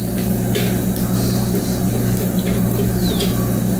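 Red silicone spatula scraping batter out of a plastic blender jar: faint scrapes and a few light clicks, with a brief squeak, over a steady low hum.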